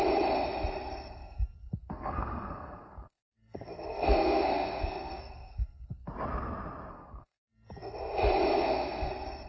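Darth Vader's respirator breathing: a long, hissing breath in of about two seconds followed by a shorter breath out, repeating in a steady cycle about every four seconds.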